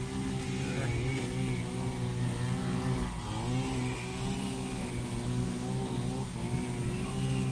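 Small petrol engine of a brush cutter running steadily as grass is cut, its pitch dipping and coming back up now and then, most deeply about three and a half seconds in.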